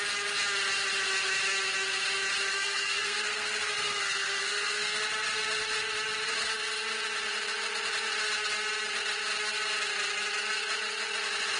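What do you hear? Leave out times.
ZMR250 racing quadcopter's electric motors and propellers whining in flight, heard from on board, the pitch wavering with the throttle.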